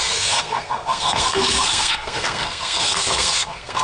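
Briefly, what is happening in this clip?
A nesting domestic white goose hissing in long breaths, broken several times by harsh honking calls: a threat display against being disturbed on her nest.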